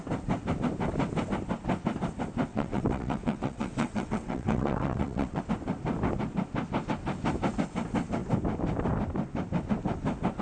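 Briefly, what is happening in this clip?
Ex-GWR steam tank locomotive working hard, its exhaust beats coming fast and evenly, heard from the leading coach along with the running noise of the train on the rails.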